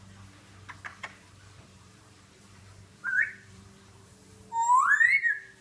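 African grey parrot whistling: three quick clicks about half a second in, then a short rising whistle, then a longer, louder whistle that rises in pitch near the end.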